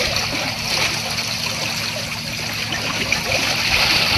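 Water rushing steadily out through the opened sluice gate of a shrimp pond as it is drained into a net bag.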